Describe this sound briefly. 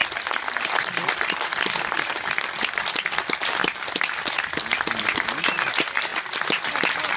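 Spectators applauding: many hands clapping in a dense, steady patter.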